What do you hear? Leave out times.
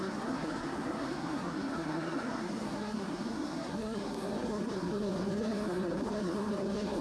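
Jet airliner engines running: a steady rushing noise with a held whine-like tone.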